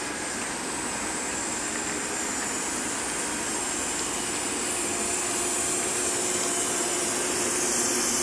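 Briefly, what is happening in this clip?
Electric locomotive's cooling blowers running, a steady whirring hum that grows gradually louder.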